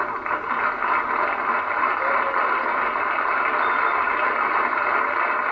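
Studio audience applauding and laughing, a steady wash of clapping that holds for several seconds.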